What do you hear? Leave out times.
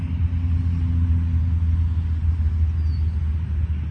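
A vehicle engine running with a steady, low hum, over a soft hiss of wind.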